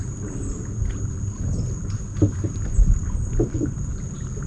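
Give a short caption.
Calm water lapping against the hull of a small fishing boat.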